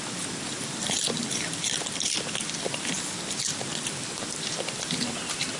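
A small dog chewing a raw baby carrot: a handful of faint, sharp crunches, the clearest about one, two and three and a half seconds in.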